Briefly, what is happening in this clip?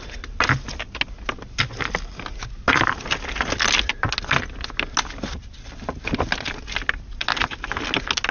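Small loose stones clinking and clattering against each other and the rock as a gloved hand digs them out of a rock crevice, in irregular sharp knocks with scraping of soil between.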